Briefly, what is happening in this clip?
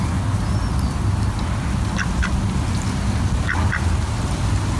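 Ducks quacking: two pairs of short quacks.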